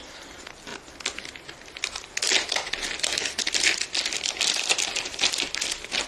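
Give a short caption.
Plastic packaging crinkling and rustling as it is handled: a few faint rustles.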